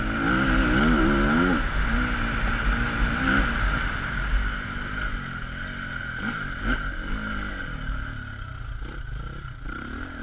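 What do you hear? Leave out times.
Dirt bike engine revving up and down as it is ridden hard over a rough dirt track.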